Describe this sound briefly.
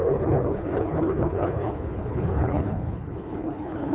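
Jet noise from the F-35A Lightning II's single Pratt & Whitney F135 afterburning turbofan, a steady low rumble.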